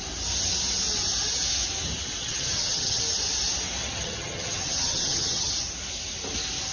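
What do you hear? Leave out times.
Nankai 1000-series electric train standing at a station platform, its equipment giving a steady hiss over a low rumble.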